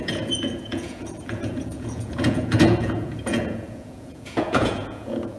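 Wheel balancer's hub nut being spun off its threaded shaft to free the wheel: metal clicking, scraping and knocking. The knocks come in clusters about two and a half seconds in and again about four and a half seconds in.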